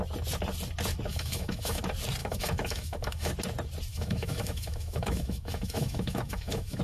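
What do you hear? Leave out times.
Irregular metallic clicks and clinks of hand tools working on the clutch pedal bracket bolts under a car's dashboard, over a low steady rumble.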